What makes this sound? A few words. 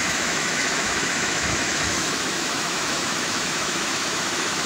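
background hiss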